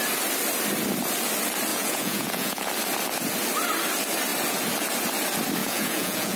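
Heavy rain falling steadily, a dense even hiss, with a child's faint call about three and a half seconds in.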